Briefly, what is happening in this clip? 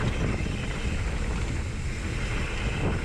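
Wind buffeting the camera microphone over the rumble and rattle of a mountain bike rolling fast down a dirt singletrack.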